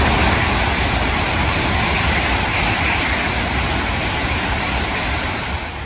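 An N700-series Tokaido Shinkansen train passing through a station at speed without stopping. It makes a loud rushing roar with a deep rumble that comes in suddenly and slowly fades toward the end as the train pulls away.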